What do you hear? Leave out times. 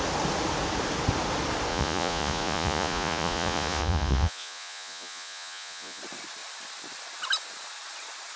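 Waterfall rushing steadily.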